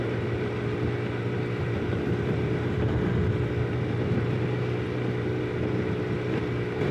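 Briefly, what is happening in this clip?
Benelli TRK 502X's parallel-twin engine running steadily at a low, even speed, with no revving.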